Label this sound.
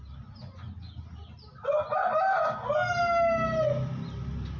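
rooster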